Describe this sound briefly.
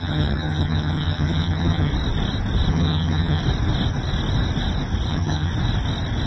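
A chorus of crickets chirping steadily in a rhythmic, pulsing trill, over a continuous low rumble.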